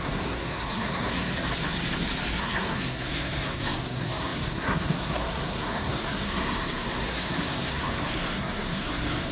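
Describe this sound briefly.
Steady hiss and splash of a hose jet spraying hot water onto a produce case's evaporator coil and drain pan, flushing out the slime that plugs the drain.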